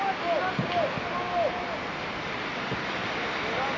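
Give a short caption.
Scattered short shouts and calls from footballers across an open pitch, over a steady background hiss.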